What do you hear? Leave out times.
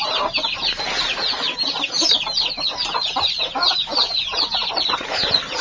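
A flock of free-range village chickens with chicks: hens clucking over a dense, unbroken stream of short high peeps.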